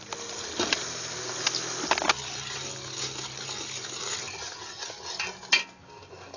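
Bubbling sauce sizzling in an aluminium pot while a metal ladle stirs it, with sharp clinks of the ladle against the pot. The sizzle eases off about five and a half seconds in, just after the loudest clink.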